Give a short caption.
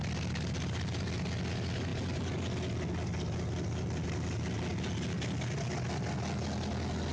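Carbureted Chevrolet V8 in a Chevy S10 idling loud and steady through open headers, with no mufflers fitted.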